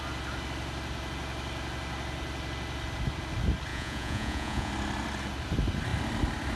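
Engine of a truck-mounted tree spade idling steadily, with a few dull knocks about three and a half and six seconds in.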